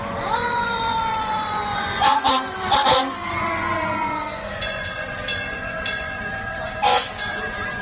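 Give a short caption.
Several fire engine sirens wailing together, their pitches overlapping and sliding slowly downward.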